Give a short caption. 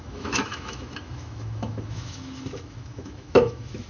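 Scattered small clicks, knocks and rubbing as gloved hands work the throttle cable end and its fitting at the top of a Suzuki Samurai's accelerator pedal arm.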